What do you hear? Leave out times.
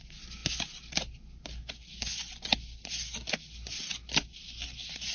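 Trading-card pack wrappers being torn open and crinkling, with cards being handled and flipped in between.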